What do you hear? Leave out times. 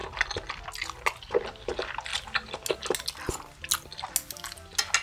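Chopsticks clicking, tapping and scraping against a frying pan while picking up spicy tteokbokki rice cakes from thick sauce, in irregular quick taps.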